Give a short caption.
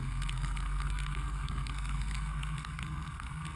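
A vehicle travelling along a rain-soaked street: a steady low engine and road rumble that swells a few times. Many small, scattered ticks of raindrops land close to the microphone.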